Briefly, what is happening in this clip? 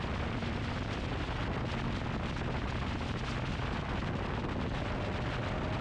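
A 1971 GMC Sierra pickup's 383 stroker V8 running at a steady cruise, a low, even exhaust drone mixed with heavy wind rush over a microphone mounted on the outside of the moving truck.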